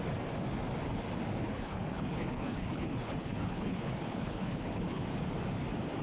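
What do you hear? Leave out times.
Whitewater of the River Lyd rushing down a narrow rock gorge: a steady, even rush of falling water.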